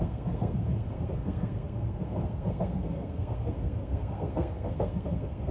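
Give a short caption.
Express passenger coach running along the track, heard from an open coach window: a steady wheel-on-rail rumble with scattered clicks and clacks from the rails.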